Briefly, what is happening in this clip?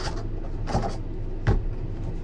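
A hard cardboard trading-card box being handled and its lid worked off on a table: scattered scrapes and a few sharp knocks.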